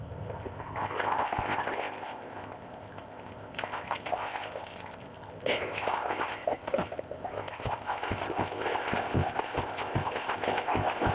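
A weimaraner splashing in shallow lake water, rearing up on its hind legs and slapping the surface with its front paws instead of swimming properly. The splashing gets louder and choppier about halfway through, with irregular slaps and sloshes.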